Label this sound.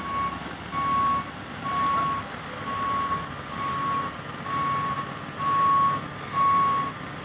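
reversing alarm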